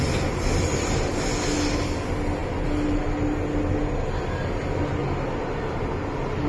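MTR Island Line M-Train running at speed, heard from inside the carriage: a steady rumble of wheels and running gear on the track, with a held tone that fades in and out.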